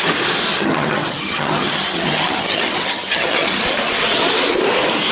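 Radio-controlled monster trucks racing side by side down a concrete floor: a loud, steady rush of motors and tyres that starts suddenly as they launch, with a few sharp knocks as they hit the ramps.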